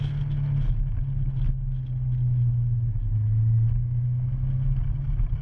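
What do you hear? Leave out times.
Motorcycle engine running under way.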